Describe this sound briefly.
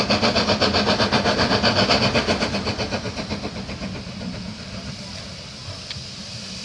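Ivatt Class 2MT steam tank locomotive No 41241 approaching with its train.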